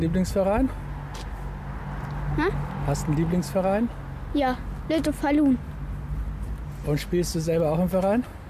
zarrentin - auf dem bolzplatz
Produktion: Deutschlandradio Kultur/Norddeutscher Rundfunk 2009
Zarrentin, Germany, 8 August